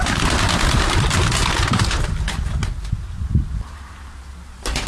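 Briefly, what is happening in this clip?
Domestic pigeons taking off from the ground, their wings clapping and flapping in quick beats.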